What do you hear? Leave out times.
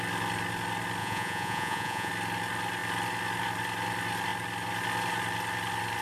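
Benchtop milling machine running steadily with a motor whine as a coated end mill cuts a metal workpiece.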